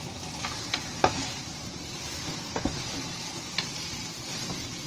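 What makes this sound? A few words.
stirring pan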